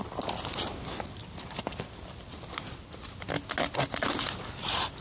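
Wet mud squelching and crackling as rubber waders and a gloved hand move through it, with a dense run of louder squelches about three and a half seconds in while the hand digs.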